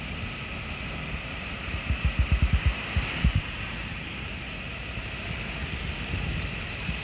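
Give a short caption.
Fire engines running steadily at the scene: their diesel engines and pumps make a continuous mechanical drone.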